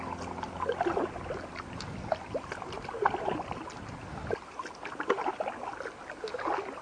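Kayak paddle strokes in calm river water: irregular small splashes, plops and drips off the paddle blades, from an inflatable kayak being paddled.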